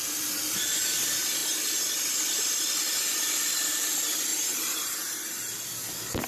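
Kitchen tap running hot water into a cooking pot as it fills, a steady hiss, with a sharp knock near the end.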